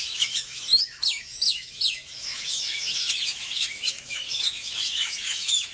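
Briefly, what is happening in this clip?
A mixed flock of caged birds, songbirds and parrots together, calling at once in a large colony aviary: a dense, unbroken chatter of high chirps, squawks and whistles, with an occasional lower call sliding downward.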